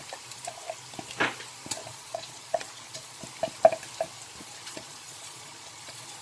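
Wet ground fresh corn sliding and plopping out of a glass bowl into a plastic mixing bowl, with a silicone spatula scraping the glass. Soft irregular plops and taps, a few sharper clicks among them.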